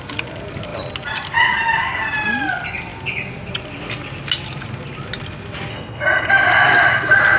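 Rooster crowing twice: a first crow about one and a half seconds in and a louder one near the end, each a drawn-out call, the second dropping in pitch at its close. A single sharp click comes midway.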